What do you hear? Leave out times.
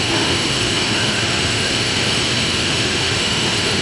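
1000 mm bubble film making machine running steadily: an even mechanical hum and hiss with several steady high-pitched whines over it.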